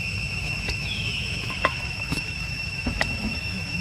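Insects in the forest trilling in one steady high-pitched drone, with a few small sharp clicks and rustles in the leaf litter close by.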